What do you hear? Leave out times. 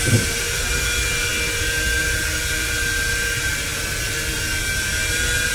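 WLtoys V911 fixed-pitch RC helicopter in flight: a steady, high-pitched whine from its small electric motors and spinning rotors.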